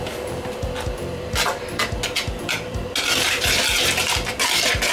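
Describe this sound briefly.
Utensil stirring in a mixing bowl, working flour into beaten egg yolks and sugar for custard.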